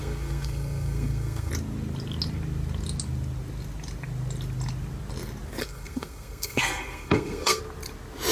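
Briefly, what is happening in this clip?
Gulping and swallowing of soda drunk straight from an aluminium can, with the can tipped back, over a low steady rumble.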